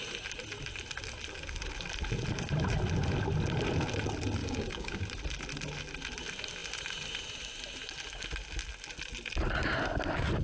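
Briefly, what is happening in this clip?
Underwater ambience picked up by a camera in its housing.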